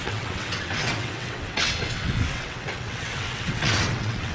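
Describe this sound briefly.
Slow-moving freight wagons rolling past during shunting: wheels rumble along the rails and click and knock irregularly over the rail joints.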